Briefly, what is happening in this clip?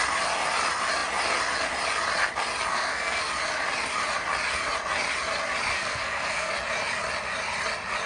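Hand-crank ice auger boring through ice: a steady scraping grind as the blades shave the ice.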